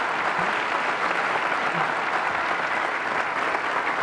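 Audience applauding: many people clapping steadily, thinning slightly near the end.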